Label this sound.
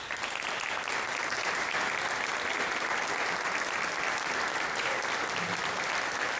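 applause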